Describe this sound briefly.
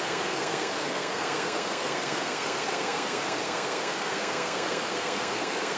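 Waterfall cascading over rock ledges: a steady, unbroken rush of falling water.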